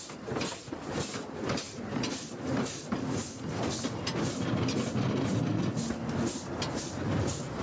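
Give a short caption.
A 15-inch gauge miniature steam locomotive working a train. Its exhaust beats quicken as it gathers speed.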